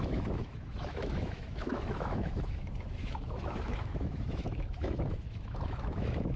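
Wind buffeting the microphone over the splash and swish of kayak paddle strokes in choppy water, a surge every second or two.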